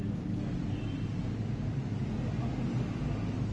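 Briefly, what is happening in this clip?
A steady low mechanical rumble that holds even throughout.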